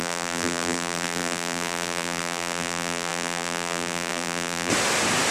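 Underground waterfall in a brick culvert: a steady rush of falling water.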